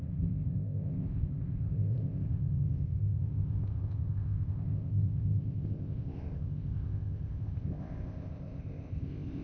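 Several car engines revving as the cars drive past one after another, the engine pitch rising and falling again and again.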